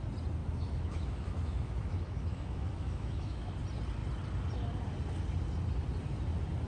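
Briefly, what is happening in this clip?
Outdoor city ambience: a steady low rumble with faint, scattered bird chirps.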